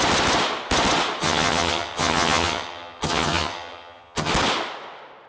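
AR-15 rifle firing six semi-automatic shots at an uneven pace, the gaps widening toward the end, each shot echoing and dying away.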